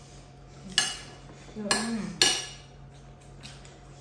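Metal spoon clinking against ceramic dishes as food is served from a bowl: three sharp clinks with a short ring, about a second in, at two seconds and just after.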